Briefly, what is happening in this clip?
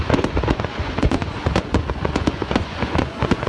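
Aerial fireworks shells bursting in a large display.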